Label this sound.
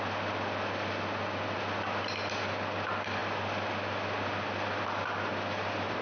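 metal rings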